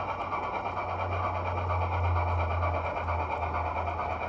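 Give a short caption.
Large-scale Bachmann narrow-gauge model steam locomotives and their cars rolling along garden railway track.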